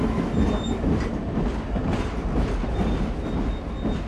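Steady low rumble of a train in motion, with faint rattling and a thin high squeal now and then.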